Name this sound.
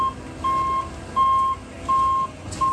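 reversing beeper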